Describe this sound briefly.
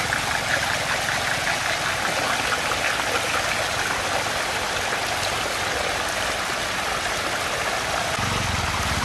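Water rushing and swirling steadily down a whirlpool vortex.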